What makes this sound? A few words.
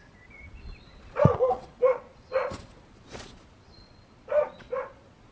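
stones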